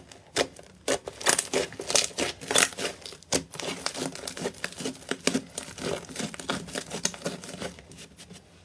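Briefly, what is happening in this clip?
Hands pressing fingertips into a thick slime, giving dense crackling and popping over a faint low hum.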